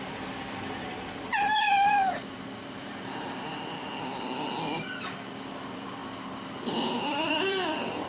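Red fox calling: a loud, high, wavering whine about one and a half seconds in, fainter calls after it, and a lower, drawn-out wavering call near the end.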